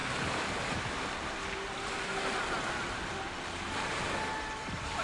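Steady rushing wind noise on the camera microphone.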